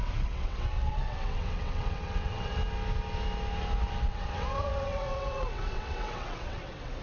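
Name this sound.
wind noise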